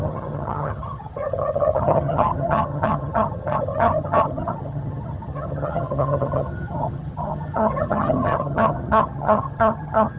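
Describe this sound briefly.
Chickens clucking busily.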